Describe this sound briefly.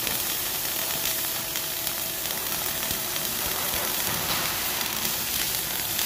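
Flux-cored arc welding on carbon steel: the arc burns continuously with a steady crackling sizzle.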